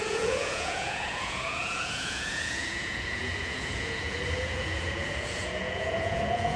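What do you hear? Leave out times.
Toei 6300-series subway train accelerating away from the platform, its Mitsubishi IGBT-VVVF inverter whining.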